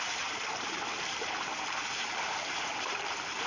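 Oxen hooves and a wooden plough churning through flooded paddy mud: a steady sloshing of water and mud with small splashes.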